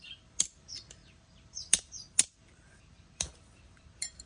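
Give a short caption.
Hand tools on metal bike parts.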